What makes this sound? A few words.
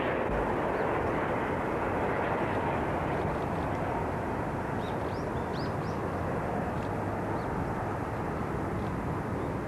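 jet airliner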